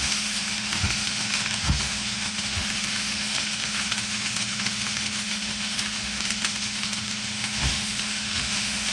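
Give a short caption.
Chopped cabbage and onions frying in hot olive oil in a skillet, a steady sizzling hiss as they are tossed and stirred, with scattered knocks of the utensil against the pan.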